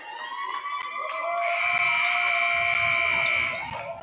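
Gym scoreboard horn sounding as the warm-up clock runs out to zero. It is a loud, steady buzz that swells to full strength about one and a half seconds in, holds for about two seconds, then cuts off near the end.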